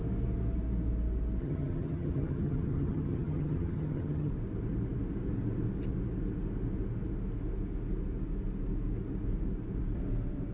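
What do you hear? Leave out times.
Cabin sound of a Suzuki Alto on the move: its 660 cc three-cylinder engine and road noise give a steady low rumble.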